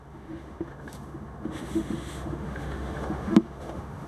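Footsteps on gravel as a person walks around a parked van, over a steady low rumble of wind on the microphone, with one sharp click about three and a half seconds in.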